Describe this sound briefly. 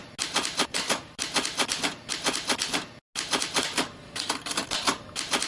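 Manual typewriter typing: typebars striking the paper in quick, irregular runs of sharp clicks.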